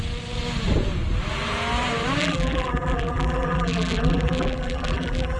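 DJI Air 2S quadcopter's propellers whining steadily as it hovers close overhead, the pitch wavering as it lowers toward the pilot for a hand catch, over a steady low rumble.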